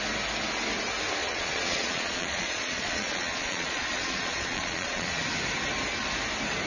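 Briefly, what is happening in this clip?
Clamping-type bottle rinsing machine running.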